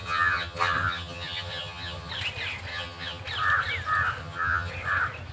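A crow cawing: three harsh caws at the start, then four more a few seconds later, over quick high chirping of small birds.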